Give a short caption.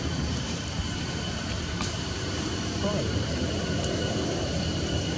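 Outdoor background ambience.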